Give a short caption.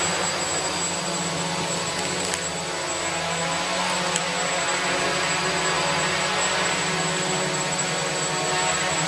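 Small FPV quadcopter's electric motors and propellers buzzing steadily in flight, the pitch wavering slightly as the throttle changes.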